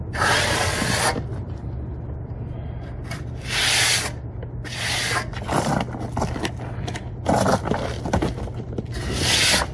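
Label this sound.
trowel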